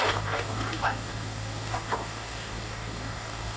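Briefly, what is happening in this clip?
New Holland mini excavator engine running steadily while its bucket tears into a beaver dam.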